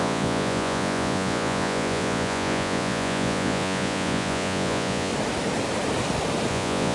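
Surf breaking and washing up a sandy beach: a steady, even rush of waves.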